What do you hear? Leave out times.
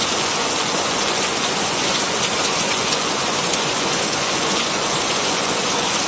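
Steady rain falling, a dense, even patter of drops with no thunder.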